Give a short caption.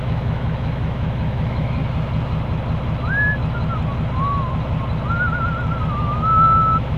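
Truck engine idling steadily, heard from inside the cab.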